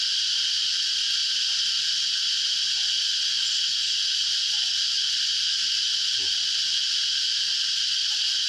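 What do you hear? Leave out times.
Steady, high-pitched insect chorus droning without a break, with faint short chirps beneath it.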